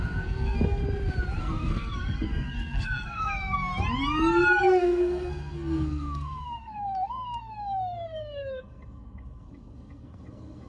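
Several emergency vehicle sirens sounding over one another, their pitches sweeping up and down, over a low vehicle rumble. The sirens die away about three-quarters of the way through, leaving the rumble and a string of short, high beeps about twice a second.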